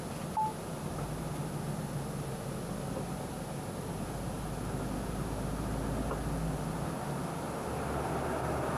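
Lorry's engine and road noise heard from inside the cab, a steady low hum that slowly grows louder as the truck speeds up onto the motorway, with one short beep about half a second in.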